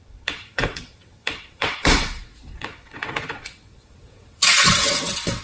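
Scattered light clicks and taps of a small Phillips screwdriver and fingers on a Dell Latitude E7450's bottom cover as its screws are backed out, with one sharper click about two seconds in. Near the end, a longer scraping rub of hands handling the cover.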